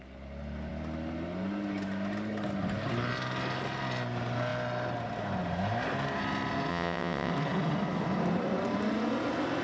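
Off-road Jeep's engine revving hard under load, its pitch rising and falling again and again, with a brief dip about five and a half seconds in.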